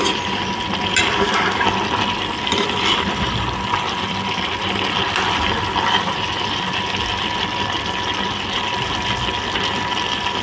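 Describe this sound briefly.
Cubes of pumpkin and potato sizzling in oil in a small metal wok (kadai) while a steel spoon stirs them, scraping and knocking against the pan now and then.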